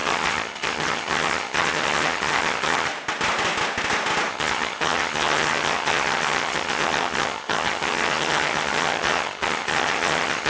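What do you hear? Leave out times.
A very long string of Chinese firecrackers going off in a continuous, rapid crackle of bangs, with no break in the firing.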